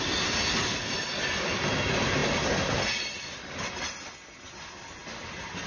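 Freight train boxcars rolling past, their wheels running on the rails with a steady rumble and clatter. A thin, high wheel squeal rings out twice. The noise dips briefly about three seconds in.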